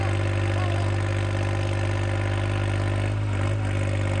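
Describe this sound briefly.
Diesel tractor engine running steadily at high revs while the tractor stands on its rear wheels in a wheelie stunt, the rear tyres churning sand.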